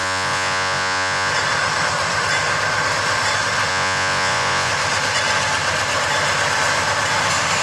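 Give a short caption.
GE Dash 8 and Dash 9 freight diesel locomotives working hard in a steady drone, notched up to accelerate a heavy mixed freight.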